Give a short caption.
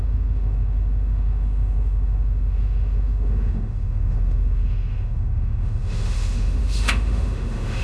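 Pickup truck engine running low and steady as the truck crawls up a rough dirt road, heard from the open truck bed.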